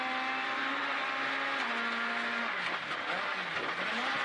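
Rally car engine at speed on gravel, heard from inside the cabin under steady road and gravel noise. About two seconds in the engine note steps down as the car comes off the throttle at the stage finish, then swings down and back up during the slow-down before settling at lower revs.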